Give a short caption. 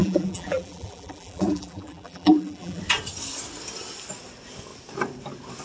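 Scattered light clicks and knocks of hands handling things around the engine bay, with the engine off.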